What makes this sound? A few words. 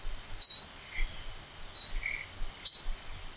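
bird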